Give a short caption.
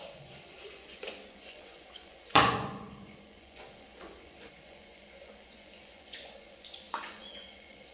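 A hand shower head lying in a stainless steel basin sprays water, with small splashes and knocks.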